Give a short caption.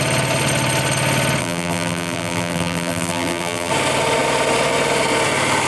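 Small gasoline engine running steadily, turning a roller chain drive to a gearbox and propeller shaft.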